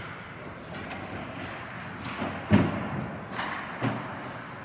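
Ice hockey play along the boards: a few sharp thuds of players and puck hitting the boards and glass, the loudest a little under three seconds in, over steady rink noise.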